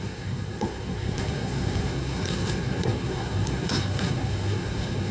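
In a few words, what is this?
spatula on pan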